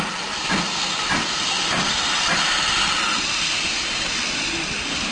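Steam locomotive working, its exhaust chuffing in a steady beat about every 0.6 seconds, five beats in all; the beats stop about two and a half seconds in, leaving a steady hiss of steam.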